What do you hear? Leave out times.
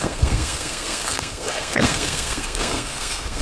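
Red Wattle feeder pigs eating a whole watermelon: wet chewing and crunching of the rind with snuffling at the fruit, and a few sharper cracks.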